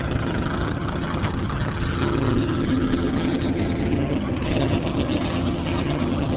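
Air-cooled flat-six of a vintage Porsche 911 race car running at low speed, a steady engine note that shifts about two seconds in as the car pulls away.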